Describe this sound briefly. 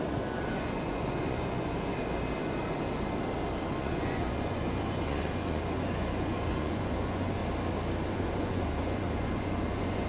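Inside a Washington Metro 3000-series railcar running through a tunnel: a steady rumble of wheels on rail.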